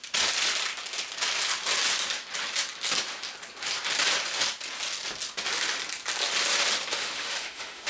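Plastic mailer bag crinkling and rustling as it is handled and cut open, with several louder crackles scattered through.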